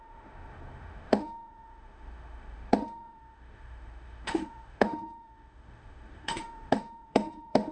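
A hammer striking a steel punch to drive copper windings out of the slots of a large electric motor stator. There are eight uneven blows, several in quick pairs in the second half, each with a short metallic ring.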